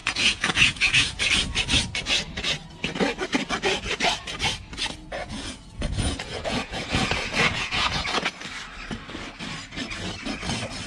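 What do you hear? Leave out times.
Farrier's rasp filing a horse's hoof, a long run of quick back-and-forth strokes.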